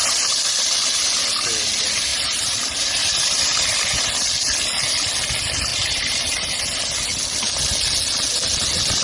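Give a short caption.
Sea waves washing against a rocky shore.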